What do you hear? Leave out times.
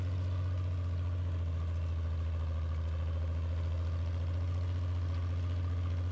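1962 Farmall 560 tractor engine running steadily under load while pulling a mouldboard plow through stubble.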